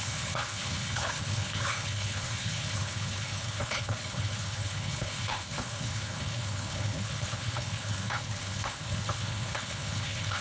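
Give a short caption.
Egg fried rice sizzling in a wok as a metal spatula stirs and tosses it, with irregular sharp clinks of the spatula against the wok over a steady hiss. A steady low hum runs underneath.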